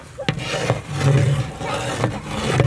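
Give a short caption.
A long metal ladle scraping ground chilli paste off a steel plate and stirring it into a large pot of hot oily stock.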